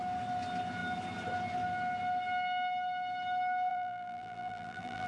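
Outdoor tornado warning siren sounding a steady wail, one held tone with overtones. It swells slightly through the middle and eases off about four seconds in.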